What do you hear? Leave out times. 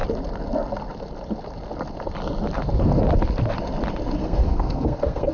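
Water rushing and wind buffeting the microphone of a mouth-mounted GoPro while surfing.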